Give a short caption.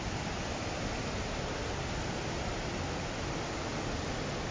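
Waterfall and the swollen stream below it rushing over rocks: a steady, unbroken wash of water noise. The fall is in heavy winter flow, running very hard.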